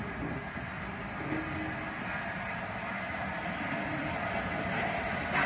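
Rebuilt Bulleid Light Pacific steam locomotive 34059 rolling slowly past tender-first, its wheels and running gear making a steady rumbling noise that grows a little louder as the engine draws level. There is a single sharp clank about five and a half seconds in.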